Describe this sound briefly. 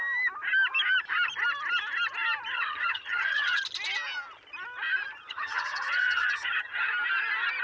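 A flock of geese honking.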